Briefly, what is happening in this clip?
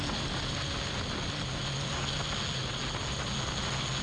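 Racing saloon or sports car engine running hard at a steady high pitch.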